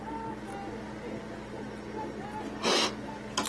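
One short, sharp burst of breath from the tier about two and a half seconds in, loud against the quiet room, followed about half a second later by two quick clicks.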